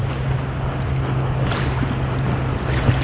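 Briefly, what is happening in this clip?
A boat motor hums steadily at a low pitch, with a few small splashes of water against an inflatable dinghy's hull.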